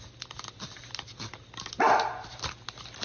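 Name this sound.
dog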